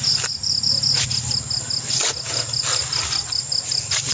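Crickets chirping in a rapid, even pulse over a steady high insect trill, with several sharp knocks from a digging bar striking the soil of the hole.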